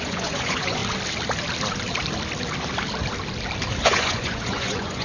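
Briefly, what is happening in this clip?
A dense shoal of fish splashing and churning at the water's surface.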